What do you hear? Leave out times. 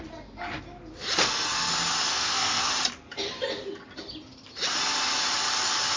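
Cordless drill boring into a wooden plank, running with a steady whine in two long bursts.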